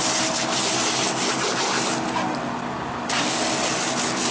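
Sisun portable pressure washer's little pump running with a steady hum while its water jet hisses and rasps against a muddy boot. The spray noise drops back about three seconds in, leaving mostly the pump hum.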